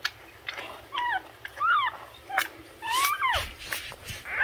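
Newborn kittens mewing: four short, high-pitched cries that fall in pitch, spread across the few seconds, with faint clicks between them.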